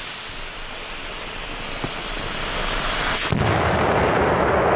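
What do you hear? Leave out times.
Firework.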